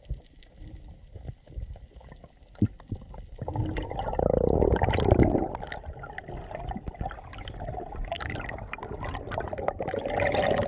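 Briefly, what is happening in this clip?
Muffled rushing and gurgling water heard from an action camera held underwater while a freediver swims after a fish.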